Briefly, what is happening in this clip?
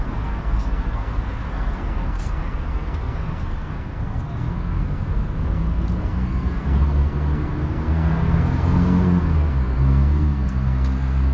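City street traffic: cars driving past with a steady rumble of engines and tyre noise.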